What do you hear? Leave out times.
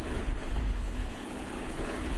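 Diesel engine of a Matador (Shantui) ME315 crawler excavator running steadily under load as it digs and swings to load a dump truck, with a heavy low rumble.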